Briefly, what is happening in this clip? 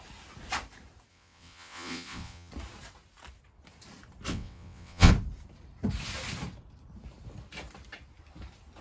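Large painted board being handled and set down.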